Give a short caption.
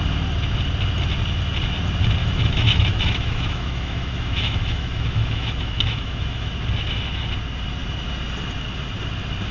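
Motorcycle engine running at road speed, heard from the rider's seat with wind noise over the microphone.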